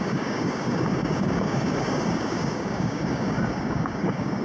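Strong gusty wind buffeting the microphone over the wash of waves breaking against the rocks.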